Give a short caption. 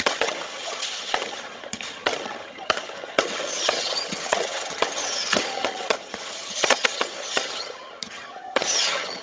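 Firework barrage cakes firing.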